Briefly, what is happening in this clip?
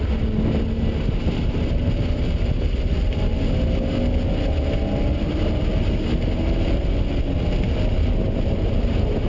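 Car engine running hard at track speed, heard from inside the cabin over a heavy low rumble of road and wind noise. Its note climbs slowly through long pulls and drops back a few times at the gear changes.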